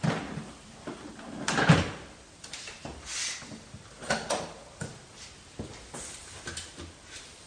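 Hollow plastic knocks and clicks of a Kärcher SE 5.100 spray-extraction cleaner's motor head being set onto its yellow tank and latched, with a handful of separate knocks, the loudest about one and a half seconds in and another sharp one at the end.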